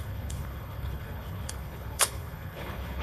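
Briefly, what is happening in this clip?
Smith & Wesson Model 10 revolver being reloaded by hand: light metallic clicks as cartridges go into the open cylinder.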